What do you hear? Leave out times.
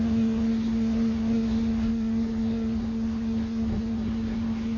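A low, steady pure tone with faint overtones, slowly fading away.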